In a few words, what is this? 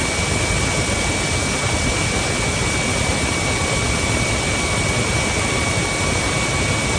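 air ratchet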